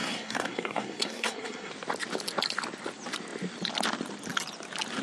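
Several people chewing and biting into chicken with biryani rice, making many irregular small clicks and crunches of mouth noise.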